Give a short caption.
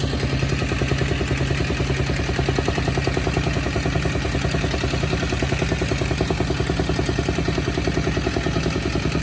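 Petrol-engine tamping rammer running steadily, its foot pounding the loose fill soil in a fast, even rhythm to compact it.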